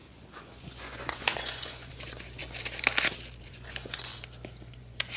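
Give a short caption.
Clicks, knocks and rustling from the mobility scooter's plastic body panels being handled and worked loose by hand.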